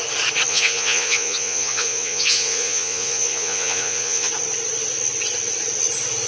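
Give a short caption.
Insects chirring steadily at a high pitch, with a fainter, lower steady hum beneath.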